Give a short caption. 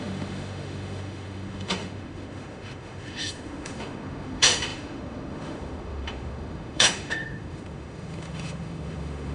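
Steel plates and a welding rod being handled and set up, giving a handful of sharp metallic clinks.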